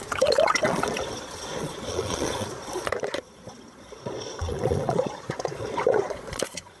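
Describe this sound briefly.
Muffled water gurgling and sloshing, heard through an underwater camera housing, with scattered clicks and knocks.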